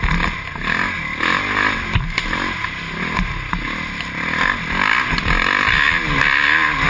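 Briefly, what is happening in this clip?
Can-Am DS450X MX quad's single-cylinder four-stroke engine revving up and down under constant throttle changes while riding a rough trail.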